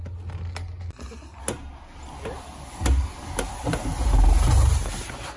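A person sliding down a tube slide: clothes and shoes rubbing and bumping along the slide in a rumbling scrape with a few sharp knocks. It is loudest about four seconds in and stops just before the end as the rider reaches the bottom.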